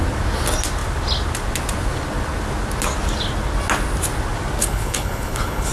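Hands tapping and knocking together during sign language: scattered sharp clicks, the loudest about three and a half seconds in, over a steady low rumble.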